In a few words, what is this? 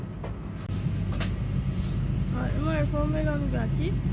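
airplane cabin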